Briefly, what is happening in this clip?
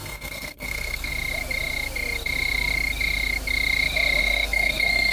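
Night chorus of calling animals.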